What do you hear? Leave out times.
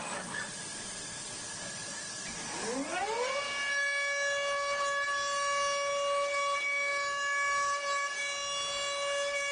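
Datron M8Cube CNC milling machine: a steady hiss, with short whirs rising and falling in pitch as the axes traverse.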